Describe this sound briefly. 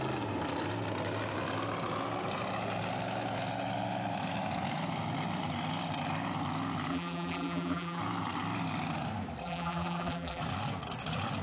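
Mega mud truck's engine revving hard and running flat out down a dirt short course, its pitch climbing and dropping with the throttle.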